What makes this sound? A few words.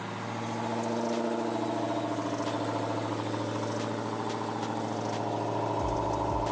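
car engine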